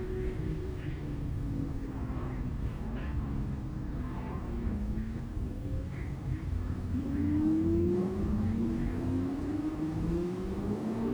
Jacksons Ln, Scarborough, UK - Gold Cup 2020 ...
Gold Cup 2020 ... 2 & 4 strokes Qualifying ... dpas bag MixPre3 ... Monument Out ...